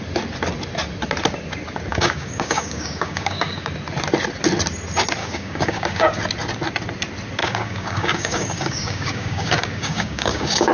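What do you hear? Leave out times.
Cardboard pieces being handled and slid into cut slits: scattered light scratches, rubs and taps of card on card.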